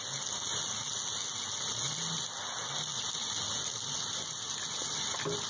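Chicken-of-the-woods mushrooms frying in a pan: a steady sizzling hiss with fine crackles.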